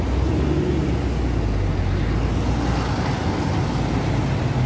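Steady low rumble of vehicle engine and road noise.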